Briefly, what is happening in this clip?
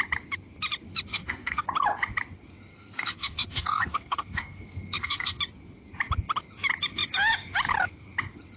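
Watercock calls played as a lure: rapid series of short, sharp clucking notes repeating over and over, with a steady high tone running underneath most of the time.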